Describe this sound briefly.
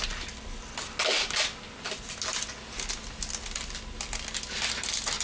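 Foil wrapper of a trading card pack crinkling and crackling in the hands.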